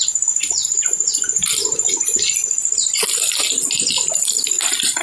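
Riverside outdoor sound: birds chirping in short falling calls over a steady high-pitched whine, with a few scattered knocks and rustles.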